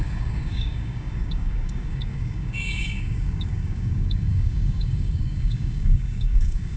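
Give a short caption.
In-cabin road noise of a car driving in city traffic: a steady low rumble of engine and tyres that swells briefly a few times.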